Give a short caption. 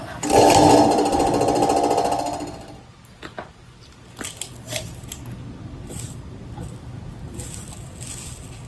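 Small clicks and taps of soldering tools, wires and a plastic model locomotive shell being handled on a workbench.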